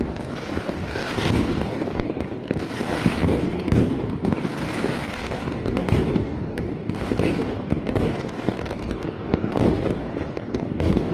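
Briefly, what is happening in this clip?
Many fireworks going off at once across a city.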